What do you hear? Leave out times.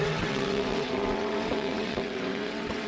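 Car engines held at high revs during burnouts, with tyre-spinning noise.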